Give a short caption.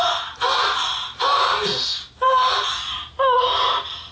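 A woman gasping and breathing hard.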